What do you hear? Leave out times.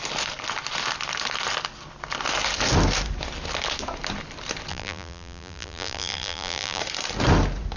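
A clear plastic bag crinkling and rustling in bursts as it is handled and opened and Christmas buttons and charms are shaken out of it, with a couple of soft thumps.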